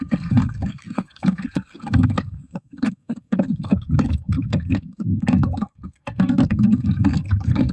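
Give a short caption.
Sea water sloshing and lapping against the hull of a small outrigger boat, coming in uneven surges.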